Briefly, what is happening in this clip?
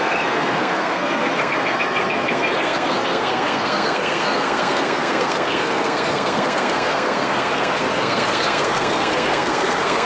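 Forest stream rushing steadily, with birds chirping in short runs of calls now and then.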